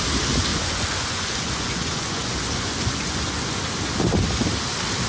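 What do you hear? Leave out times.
Heavy rain mixed with hail pouring down in a strong wind, a steady dense hiss.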